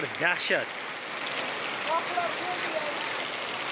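Heavy rain falling steadily onto flooded, puddled ground: an even, unbroken hiss of rain.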